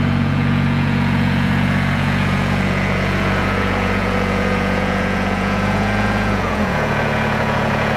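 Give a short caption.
Kubota BX23S subcompact tractor's three-cylinder diesel engine idling steadily, its note shifting abruptly a few times.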